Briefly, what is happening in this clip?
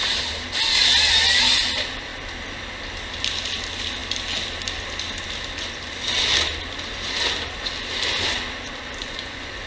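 Timberjack 1470D forestry harvester heard from a distance, its head feeding and delimbing a spruce stem.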